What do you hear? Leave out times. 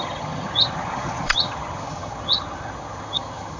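Daystate Pulsar PCP air rifle firing at a jackdaw.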